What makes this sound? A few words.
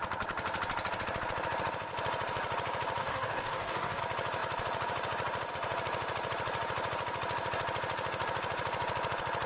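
diesel engine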